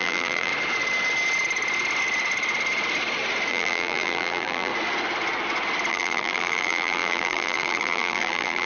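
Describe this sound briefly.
Loud, steady engine noise with a constant high-pitched whine held throughout.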